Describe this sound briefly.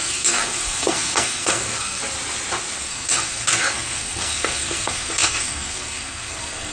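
Spiced vegetables sizzling in oil in a metal kadhai while a metal spatula stirs them.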